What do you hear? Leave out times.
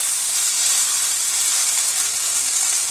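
Diced vegetables sizzling in a hot non-stick frying pan, with a steady high hiss.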